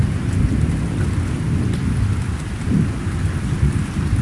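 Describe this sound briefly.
Low rolling thunder over steady rain.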